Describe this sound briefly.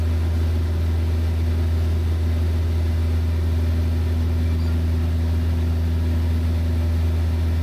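Van's RV-7 light aircraft's piston engine and propeller droning steadily in flight, a constant low hum with no change in pitch or level.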